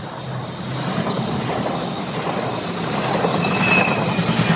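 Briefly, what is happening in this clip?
Pan Am Railways freight train's diesel locomotive horn sounding the grade-crossing pattern.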